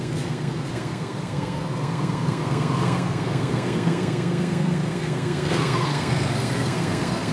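Steady low engine rumble, a motor running close by, growing somewhat louder about two seconds in.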